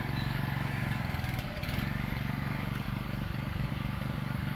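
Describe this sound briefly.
Kubota gasoline engine of a DP-4WD four-wheel mini dumper running steadily while its hydraulic dump bed tips up.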